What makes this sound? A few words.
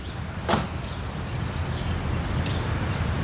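car door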